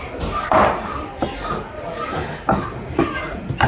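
Knife chopping through a trevally, five sharp strokes at uneven intervals.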